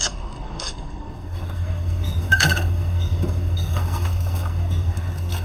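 Kitchen scissors snipping through Goan sausage links a few times, then a sharp clatter as sliced onions are tipped into a pan, followed by light clicks and scrapes of the onions being moved about over a steady low hum.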